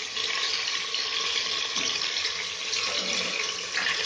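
Mutton and ginger-garlic paste sizzling steadily in hot oil in an aluminium pressure cooker as they are stirred with a slotted spoon, the first browning of the meat.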